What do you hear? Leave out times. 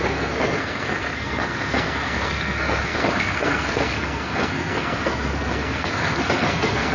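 Diesel-hauled passenger train running, heard from an open carriage window: a steady rumble of the moving carriages, with the wheels clicking repeatedly over rail joints and points.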